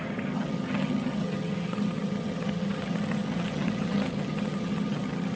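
A steady low hum with a thin hiss and scattered faint crackles.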